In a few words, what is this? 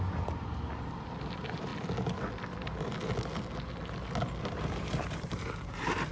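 footsteps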